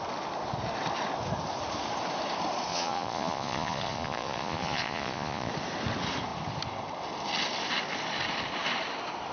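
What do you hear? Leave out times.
Skis sliding and scraping over snow on a downhill run, with wind noise on the microphone.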